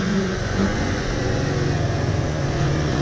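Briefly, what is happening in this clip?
Motorcycle engine heard from on board while riding, over wind and road noise.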